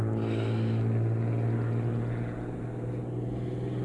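A steady engine drone with a low, even hum, slowly growing fainter toward the end.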